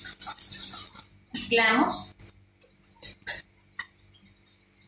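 Hand whisk beating a thin chocolate cake batter, its wires clicking and scraping against the bowl in quick strokes, then a few single strokes near the end.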